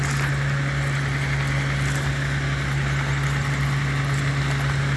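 Steady low machine hum holding one constant tone, with an even rushing noise beneath it.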